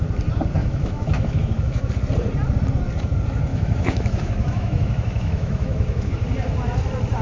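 Car engine idling close by, a steady low rumble with faint voices in the background.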